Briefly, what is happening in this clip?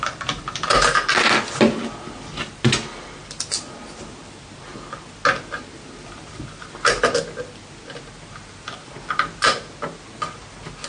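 A flat-edged punch tapped against a one-way anti-tamper screw on a Crosman 2250 air rifle to loosen it.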